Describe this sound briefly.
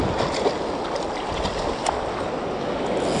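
Steady surf and wind noise on the microphone while wading.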